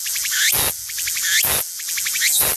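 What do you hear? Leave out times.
Tsukutsuku-bōshi cicada (Meimuna opalifera) singing.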